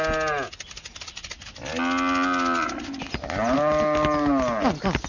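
A cow mooing three times, each a long call that rises and then falls in pitch.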